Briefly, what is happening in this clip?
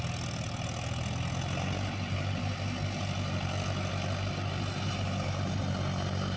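Diesel engines of a Mahindra 475 DI tractor and a JCB backhoe loader running steadily.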